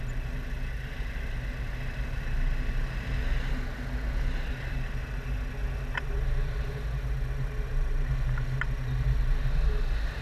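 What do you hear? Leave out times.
Airflow buffeting the microphone of a pole-held action camera in paraglider flight: a steady low wind rumble.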